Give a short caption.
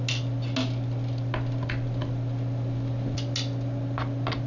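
Scattered light clicks and ticks of a small precision screwdriver and tiny screws against a laptop's metal bottom panel as its screws are taken out, in irregular clusters, over a steady low hum.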